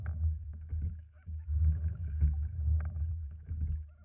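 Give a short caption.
A sliding-seat rowing wherry under way: a low rush of water along the hull that swells and fades with each stroke, with oar splashes and short knocks from the oars and rigging in a steady repeating rhythm.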